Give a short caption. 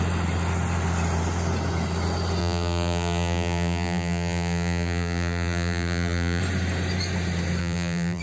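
John Deere 8200 tractor's six-cylinder diesel engine running steadily under load while pulling a Horsch cultivator through the soil, with a deep, even hum.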